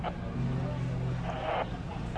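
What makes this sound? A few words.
vehicle horn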